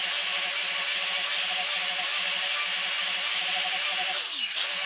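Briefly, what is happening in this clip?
Angle grinder with a small disc running steadily as it cuts scalloped facets into the wood of a bowl, with a high motor whine over the hiss of the cutting.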